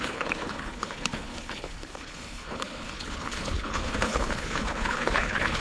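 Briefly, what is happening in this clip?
Mountain bike riding fast down a dirt trail: knobby tyres crunching over gravel and dirt, the bike rattling and clicking over bumps, and wind buffeting the microphone.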